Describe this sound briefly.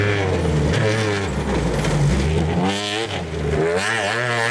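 Rally-raid cars racing past one after another on a dirt stage. The engines rev up and down through the gears, with a dip and rise in pitch as a car goes by.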